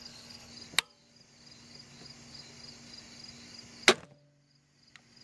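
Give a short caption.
Horton Summit 150 crossbow shooting a bolt.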